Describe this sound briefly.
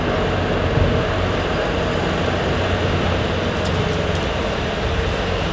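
Steady low rumble and hiss of background noise in a large indoor riding arena.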